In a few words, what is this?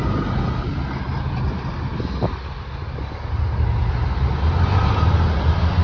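truck engine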